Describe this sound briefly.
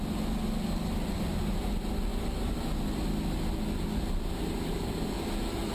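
Rambler race car's engine running hard at racing speed, heard from inside the cabin. Its pitch shifts up and down now and then with throttle and gear changes, over steady wind and road noise.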